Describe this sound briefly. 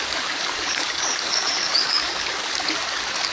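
Running stream water trickling and gurgling over stones.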